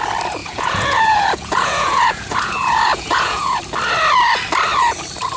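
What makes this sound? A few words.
parrot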